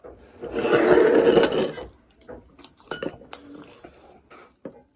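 Eating at a table: a loud noisy burst lasting about a second and a half near the start, then light clicks and clinks of a metal spoon against a ceramic bowl.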